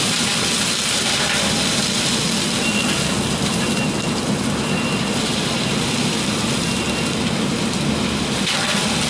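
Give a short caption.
Kubota SVL90 compact track loader running an SSECO forestry mulcher: a steady diesel drone under the hiss of the spinning mulcher drum, with several louder bursts of grinding as the drum bites into brush. A short, evenly spaced beep repeats at times.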